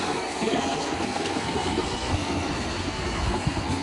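Small sea waves washing onto a shingle beach in a steady rush of water, with dogs running through the shallows.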